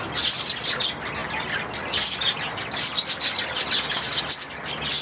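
Budgerigars chirping and chattering, many short high chirps overlapping in quick clusters.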